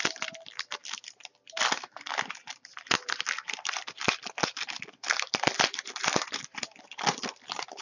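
Shiny plastic trading-card pack wrapper crinkling and crackling in the hands as it is pulled open: a rapid, irregular run of crackles with a short lull about one and a half seconds in.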